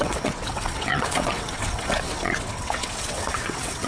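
Large meat hogs grunting in short scattered bursts as they feed, with brief clicks and rustles of eating and movement in between.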